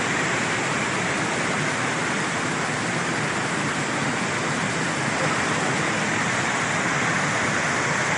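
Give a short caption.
Steady rushing of water spilling over and between boulders in a rocky stream.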